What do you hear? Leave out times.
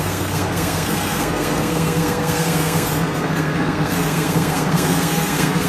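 Automatic spray guns on a reciprocating spray-painting machine hissing steadily as they atomise paint over a rack of microphone bodies, over a steady low machine hum.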